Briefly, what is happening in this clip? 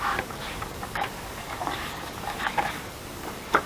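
Sliding-blade paper trimmer and paper being handled: scattered light clicks, taps and rustles of the cutter head and the sheet.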